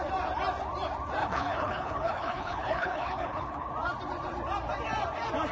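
A crowd of many voices shouting and calling over one another, no single voice standing out.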